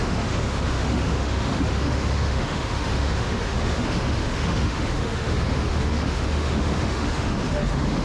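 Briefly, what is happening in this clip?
Four-wheel-drive vehicle wading up a shallow stream: water splashing and rushing off the front wheel over a steady low engine rumble.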